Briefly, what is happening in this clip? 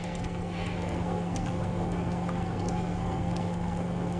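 Water-cooling test rig's circulating pump running with a steady hum, with water flowing through the hoses and pouring into the reservoir tank.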